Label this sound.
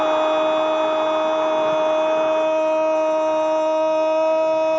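commentator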